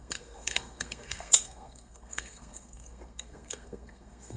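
A person chewing food, with scattered sharp clicks from a fork picking at food in a plastic tray. The loudest click comes about one and a half seconds in.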